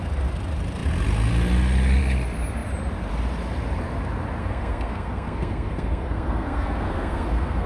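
Steady city street traffic rumble, with a vehicle passing close, its hum loudest about one to two seconds in.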